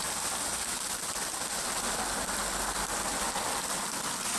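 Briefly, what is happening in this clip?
Egg-and-cabbage toast patties topped with shredded ham frying on an oiled flat-top griddle: a steady sizzle.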